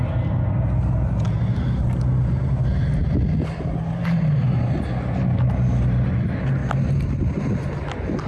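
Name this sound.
vehicle engine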